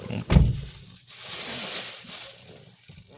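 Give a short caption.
Handling noises inside a car: two dull thumps.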